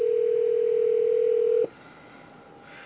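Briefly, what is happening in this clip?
Telephone ringback tone on an outgoing call.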